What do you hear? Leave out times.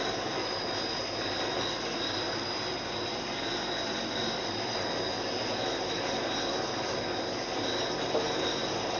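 Monarch lathe running with a steady mechanical noise and a constant high whine.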